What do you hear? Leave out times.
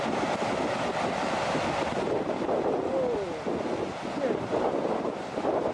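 Steady rushing noise of a flash flood of mud and debris surging past, mixed with wind buffeting the phone's microphone.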